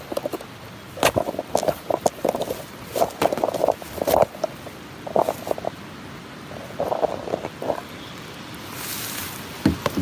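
Irregular knocks and bumps with rustling of grass and ferns, from a plastic kayak being shifted against the bank and plants brushing the camera as she moves. The sharpest knocks fall about a second in and again a little past four seconds.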